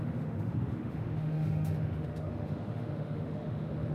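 Steady low mechanical hum with a held low tone, over outdoor background noise.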